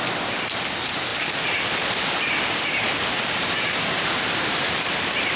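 Outdoor woodland ambience: a steady hiss with dry fallen leaves rustling and crackling from about half a second in, and a few faint short bird chirps.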